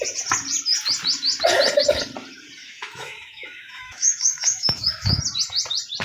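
A small songbird singing two runs of quick, high, downward-slurred notes, each about two seconds long, with a pause between. A brief, louder, lower sound comes about two seconds in.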